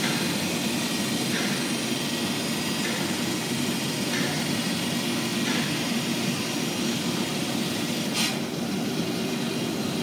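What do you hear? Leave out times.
Water-cooled circular diamond blade of a stone cutting machine sawing through a stack of red Rosso Persia travertine slabs: a steady machine cutting noise.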